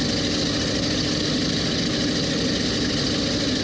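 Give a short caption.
Twin BDS-supercharged GM 598 cubic-inch (9.8 L) big-block V8 engines of a Cigarette Racing Top Gun 38 offshore boat, running steadily at an even speed with no revving.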